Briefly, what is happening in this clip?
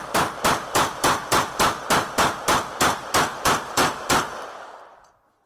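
Saiga-12 semi-automatic 12-gauge shotgun fired in rapid succession from a drum magazine.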